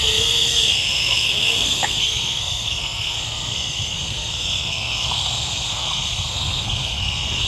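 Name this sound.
quadcopter drone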